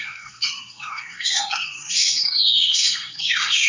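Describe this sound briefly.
Outdoor bird chorus: many overlapping high chirps and quick downward-sweeping calls, with a few lower short notes mixed in.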